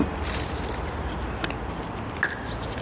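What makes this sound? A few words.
spoon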